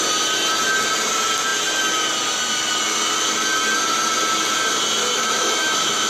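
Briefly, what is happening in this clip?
Rotovac DHX rotary carpet extraction tool running over carpet under vacuum: a steady high whine of suction over a rushing hiss of air.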